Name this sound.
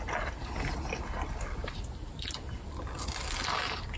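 chewing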